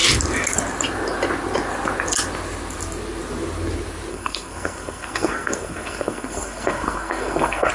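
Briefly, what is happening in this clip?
Close mouth sounds of someone chewing ayilo, an edible clay, eaten as paste and crumbs.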